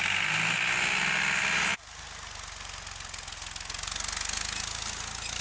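Diesel tractor engine running steadily. About one and a half seconds in, the sound cuts off abruptly and goes on as a quieter, steady run of the same kind of engine.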